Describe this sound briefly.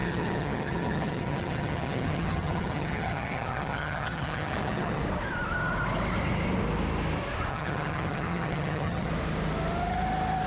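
A go-kart running at speed around an indoor track, heard from the driver's seat, its pitch repeatedly rising and falling as it speeds up and slows.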